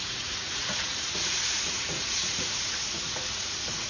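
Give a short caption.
Whole shell-on shrimp frying in hot garlic butter in a square copper-coloured pan.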